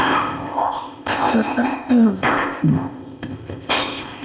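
Plastic and glass containers clattering and knocking together as a child rummages through a cabinet shelf, several knocks about a second apart, with short vocal sounds from the child in between.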